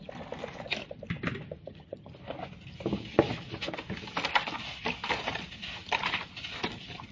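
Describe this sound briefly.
A block of sand and cement being soaked and crumbled by hand in water in a plastic tub.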